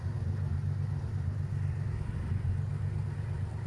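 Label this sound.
truck engine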